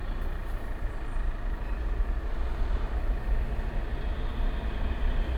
Berlin, Neukölln - balcony at Nogatstraße
(binaural) quiet Sunday morning at the balcony at Nogatstraße. an aimlessly wandering man explaining something to a family who are packing their car for vacation trip.